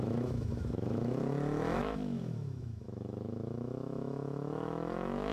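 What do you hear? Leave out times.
Kawasaki Ninja 250 parallel-twin engine running through a Leovince aftermarket slip-on muffler.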